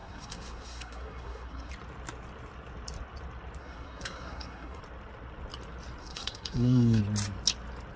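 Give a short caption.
Close-up mouth sounds of someone chewing and biting a fried chicken wing: scattered wet smacks and clicks over a low steady hum.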